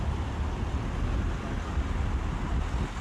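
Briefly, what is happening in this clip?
A motor vehicle passes close by.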